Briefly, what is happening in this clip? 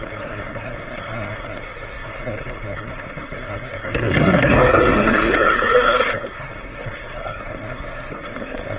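Scuba diver's regulator exhalations underwater.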